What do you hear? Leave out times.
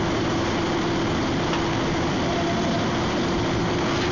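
Steady electrical hum of a stationary electric train heard inside the cab, with a constant low tone.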